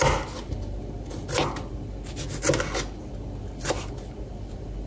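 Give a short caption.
Knife chopping on a cutting board in slow single cuts.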